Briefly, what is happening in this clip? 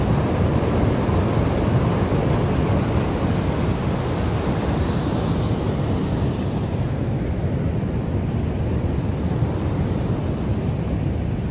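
Steady rush of water spilling over a river dam, with wind on the microphone.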